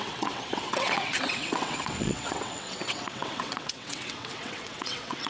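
Irregular sharp knocks of tennis balls being bounced on a hard court. About three and a half seconds in there is one sharper click followed by a brief high ringing tone.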